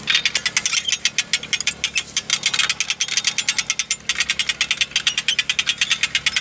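An engine idling steadily: a fast, even ticking about ten times a second over a low hum.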